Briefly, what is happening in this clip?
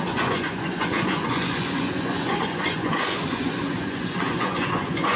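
SANY 215C excavator running under load while its bucket chops into a felled oil palm trunk, with frequent irregular knocks and cracks of wood breaking over the steady machine noise.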